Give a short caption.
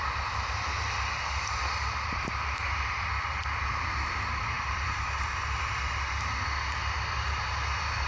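The four Lycoming ALF 502 turbofan engines of a BAe 146-200 running steadily at taxi power: a continuous jet engine whine.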